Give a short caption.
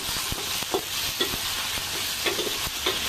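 Tomato, onion and garlic sizzling in a little oil in a stainless-steel wok, with a metal spatula scraping and clinking against the pan in irregular strokes as they are stirred.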